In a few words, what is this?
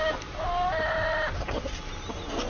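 chicken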